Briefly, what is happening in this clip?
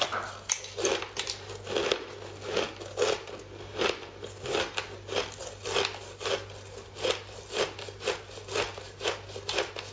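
Chunks of freezer ice being bitten and chewed close to the microphone.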